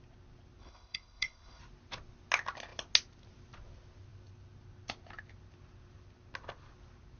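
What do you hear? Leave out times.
Scattered light clicks and taps as eyeshadow is scraped out of a small plastic cosmetic pot with a stick and lands in glass dishes.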